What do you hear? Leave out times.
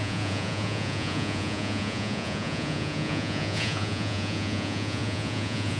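A steady mechanical hum over an even hiss.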